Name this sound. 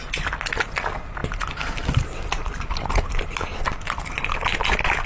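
dog eating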